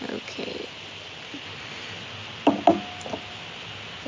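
Two sharp knocks of a hard object, about a fifth of a second apart, with a brief ringing tone after the second.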